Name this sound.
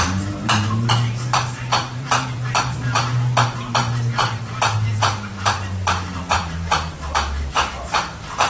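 golf club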